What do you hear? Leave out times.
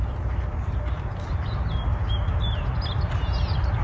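Hoofbeats of a ridden horse moving across grass, under a steady low rumble, with birds chirping several times.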